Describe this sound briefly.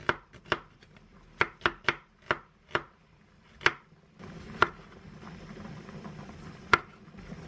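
Chef's knife slicing shiitake mushrooms and halving cherry tomatoes on a wooden cutting board.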